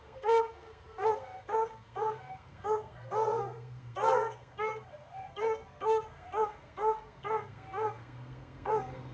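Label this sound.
dog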